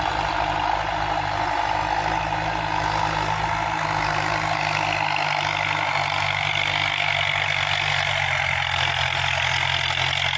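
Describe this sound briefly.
Diesel farm tractor engines working steadily under load while discing a field, with a continuous rumble of engine noise.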